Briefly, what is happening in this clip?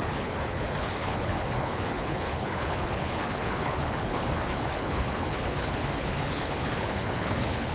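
A steady, high-pitched insect chorus, its pitch shifting slightly a few times, over a faint hiss.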